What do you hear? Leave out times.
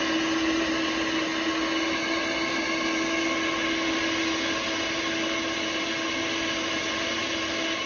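Stainless-steel countertop blender running steadily, blending frozen fruit, almond milk and protein powder into a smoothie.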